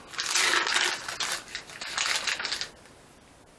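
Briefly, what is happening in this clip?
Masking tape being peeled off a painted wheel rim and crumpled, with a paper towel rubbed over the rim.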